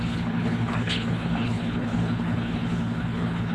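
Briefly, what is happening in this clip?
A steady low machine hum fills the room.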